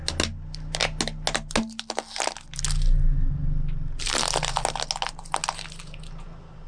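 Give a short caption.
A car tyre rolling slowly over plastic toys and small household objects, crushing them with many sharp cracks and crunches of breaking plastic, over the steady low hum of the car's engine. It opens with a short, loud rushing burst.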